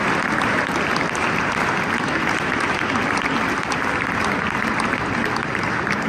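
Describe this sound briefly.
Audience applauding, with single sharp claps standing out of the steady clapping.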